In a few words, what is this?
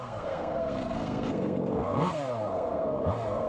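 RC car engine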